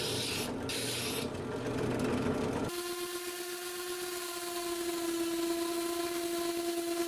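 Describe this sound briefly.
A drum spindle sander in a drill press grinding against the inside of a wooden goblet cup, a rough sanding noise with brief dips.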